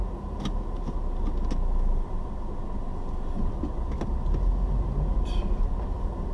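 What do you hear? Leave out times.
Car heard from inside the cabin on a dirt road: a steady low engine-and-road rumble with scattered clicks and rattles over the rough surface.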